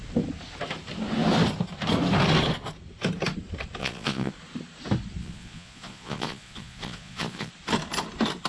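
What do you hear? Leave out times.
Handling clatter: a plastic toolbox lid and latches opened and tools rattled, with a string of clicks, knocks and a few duller thumps.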